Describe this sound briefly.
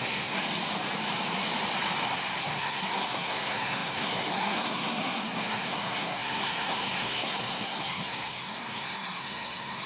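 A freight train hauled by a Class 66 diesel locomotive passing close by.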